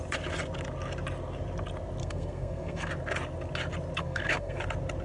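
Plastic fork scraping and picking at cabbage salad in a foam takeout container, in short irregular scratches and clicks, with crunchy chewing, over a steady low hum.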